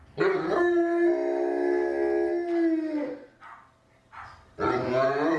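Newfoundland dog howling: a long howl that slides up quickly, holds a steady pitch for a couple of seconds and falls away, then after a short pause a second howl begins near the end.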